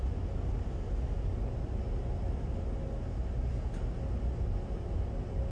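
Room tone: a steady low rumble with a faint, steady hum.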